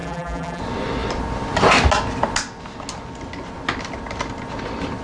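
Screwdriver clicking and scraping on the Phillips screws of a sheet-metal power supply case as the screws are backed out and the case is handled, with light metallic clinks; a louder cluster of knocks comes about one and a half seconds in.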